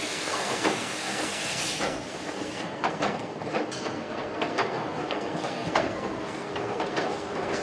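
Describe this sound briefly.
Engine assembly line noise.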